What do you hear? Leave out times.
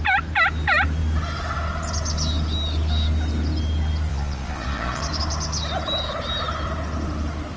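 Turkey yelping.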